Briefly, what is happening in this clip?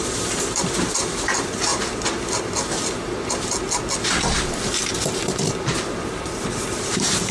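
Craft knife blade cutting and scraping screentone film on a manga page: a run of irregular light clicks and scratches.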